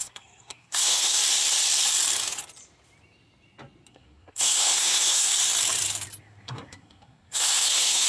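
Power ratchet running in four bursts of a second and a half or more each, with short pauses between, backing out 13 mm bolts. Each burst is a steady rushing whirr, with small clicks in the pauses.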